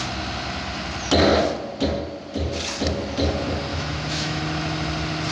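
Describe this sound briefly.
Dump truck engine running the hydraulic tipper as the loaded body lifts to unload sand.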